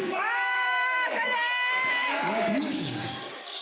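Two long, high, held shouts from the crowd, the first sliding up into its note, over general crowd noise.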